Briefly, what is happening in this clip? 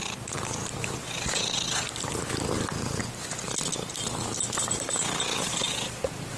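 A house cat purring close to the microphone.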